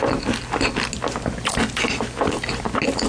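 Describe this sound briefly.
Close-miked chewing and biting of cream-filled choux profiteroles topped with white chocolate, chocolate chips and sliced almonds: soft, wet mouth sounds broken by many small crunches.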